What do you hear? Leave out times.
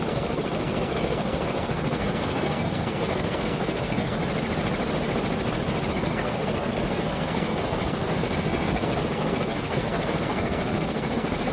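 Steady drone of a helicopter in flight, heard from inside the aircraft, with a faint high whine above it for part of the time.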